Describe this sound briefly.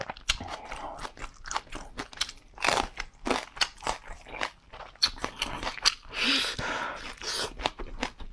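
Close-miked chewing and biting of glazed roast chicken leg quarters, a dense, continuous run of wet smacks and crackly crunches.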